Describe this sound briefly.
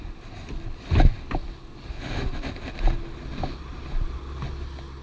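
Sounds aboard a small fishing boat: a steady low rumble of water and motion.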